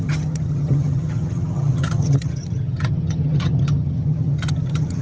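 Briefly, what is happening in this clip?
Boat engine droning steadily as a low hum, with scattered sharp clicks and knocks of gear being handled close by.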